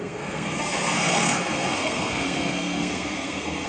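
A motor vehicle's engine running out of view, its noise swelling about a second in and then slowly fading.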